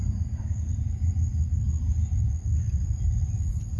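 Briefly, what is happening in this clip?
Steady outdoor insect chorus shrilling in several high tones over a continuous low rumble.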